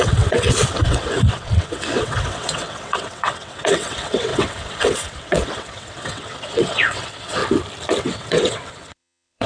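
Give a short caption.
Wooden spatula stirring wet leafy greens in an earthen clay pot, with irregular knocks and scrapes of wood against clay.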